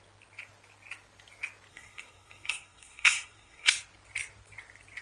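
Young kitten chewing and biting raw meat: faint, irregular wet clicks and small crunches, with a few sharper ones past the middle.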